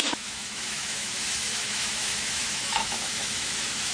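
A steady sizzling hiss.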